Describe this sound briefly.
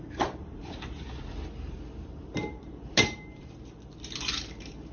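Eggs being cracked two at a time into a ceramic bowl.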